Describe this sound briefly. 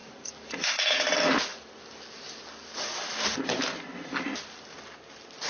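A plastic carrier bag rustling and small objects clinking as things are handled and put into it, in three bursts.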